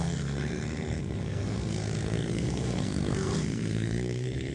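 Dirt bike engines running hard as motocross bikes race past, loudest at the start as the nearest bike goes by and then moving away.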